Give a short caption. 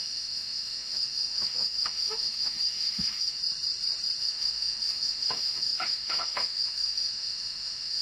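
Crickets chirping at night in a steady, high-pitched chorus that pulses rapidly and evenly.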